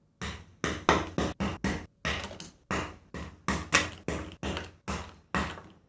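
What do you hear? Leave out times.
Popcorn kernels popping inside a small homemade popcorn machine made from soda cans.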